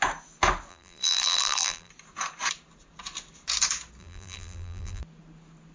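Clicks and metallic clinking and rattling from a mountain-bike handlebar, stem clamp and brake hoses being handled as the bar is set into the stem. The loudest is a jingling rattle about a second in, and a low hum follows briefly around the four-second mark.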